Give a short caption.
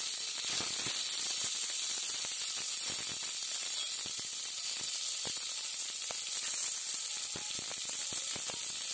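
Vegetables sizzling in hot mustard oil in a steel pressure cooker, with a metal slotted spoon clicking and scraping against the pot as they are stirred.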